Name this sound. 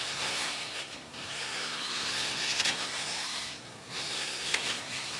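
sand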